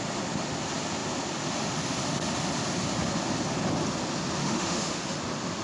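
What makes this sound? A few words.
waves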